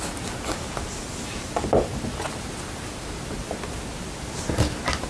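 Tarot cards being handled on a cloth-covered table: one light tap about two seconds in, then a quick run of soft clicks and taps near the end as the deck is set down. Quiet room tone in between.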